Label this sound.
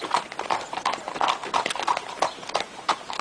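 horse hooves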